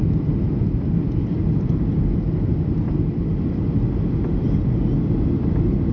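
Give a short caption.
Boeing 737-800 cabin noise heard from a window seat on descent: a steady low roar of the CFM56 engines and airflow, even throughout.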